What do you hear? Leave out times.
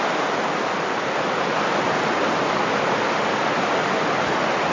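Steady, even rushing noise outdoors, with no distinct events, consistent with flowing water or wind.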